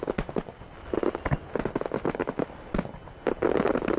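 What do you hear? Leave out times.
Aerial firework shells bursting: a rapid, uneven string of sharp bangs and pops.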